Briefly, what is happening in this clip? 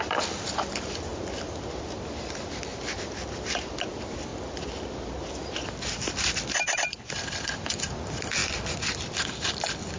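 A knife and a wooden fork scraping and clicking against a clay plate while cutting fried sausages.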